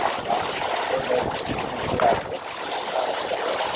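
Steady outdoor background hiss with a single sharp click a little over two seconds in.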